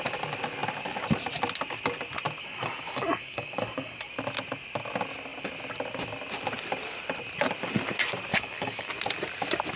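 Irregular small clicks, taps and rustles of hands and a knife working on a deer carcass being opened up, over a steady faint high-pitched drone. The sharpest tick comes late on.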